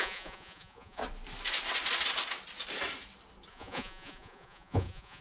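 A long tube of stainless steel TIG welding rods being pulled free from a stack of rods and poles. Short scrapes come first, then a louder scraping rustle lasting about two seconds, and a single sharp knock near the end.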